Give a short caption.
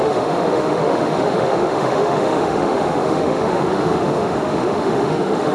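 The open-carriage tourist train of Postojna Cave running steadily on its rails, a loud continuous rail noise.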